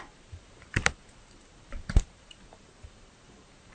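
Sharp clicks of a computer being worked with pen and controls: one at the start, a pair about a second in, and a louder pair about two seconds in.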